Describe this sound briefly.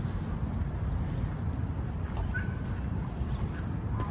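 Outdoor background: a steady low rumble with a few faint short chirps and light ticks.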